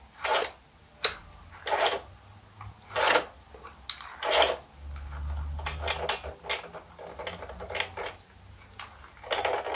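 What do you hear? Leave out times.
Battery-powered toy forklift's small electric motor and plastic gearing running.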